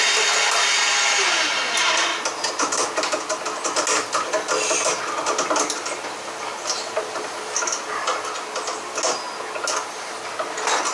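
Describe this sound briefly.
Hand tools working electrical wire at a junction box: scattered clicks, snips and small rattles as pliers cut and twist copper conductors and wire nuts are handled.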